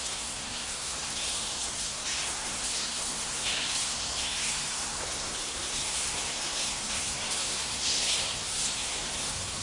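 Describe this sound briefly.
Steady rain pattering on surfaces, with scattered louder drops crackling irregularly.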